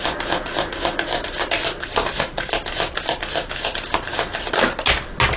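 A deck of tarot cards being shuffled by hand: a quick, even run of card-on-card clicks, about five a second, with a couple of stronger flaps about four and a half seconds in.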